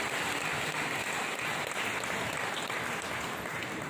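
A large congregation applauding, the clapping dying away near the end.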